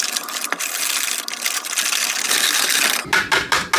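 Hand whisk stirring thick cheesecake batter in a mixing bowl: a wet swishing, then from about three seconds in a quick rhythmic tapping, about six a second, as the whisk knocks against the bowl.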